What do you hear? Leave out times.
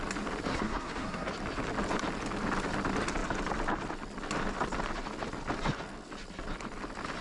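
Commencal Meta TR mountain bike descending a dirt bike-park trail: a constant loud rush of tyres rolling over dirt and stones, with frequent knocks and rattles from the bike.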